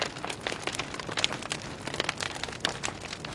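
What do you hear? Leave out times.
Wood campfire burning with a dense, irregular crackle of small pops and snaps over a soft, steady rush of flame.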